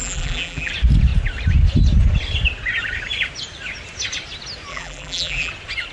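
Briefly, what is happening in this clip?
Birds chirping and calling.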